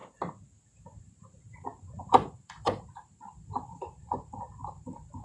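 Flat-blade screwdriver driving the screw of a plastic switch cover plate into a plastic electrical box: a few sharp clicks, then from about halfway a quick run of short squeaks, about four a second, as the screw is turned.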